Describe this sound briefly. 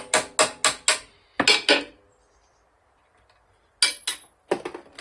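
Hammer blows on a steel pin in a mini excavator's steel panel bracket, driving the pin out. First come scattered knocks and scraping.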